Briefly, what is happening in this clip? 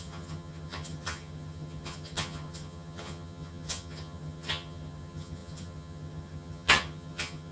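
Wood fire crackling in a fireplace: irregular sharp pops and snaps, a few at a time with pauses between, over a steady low rumble.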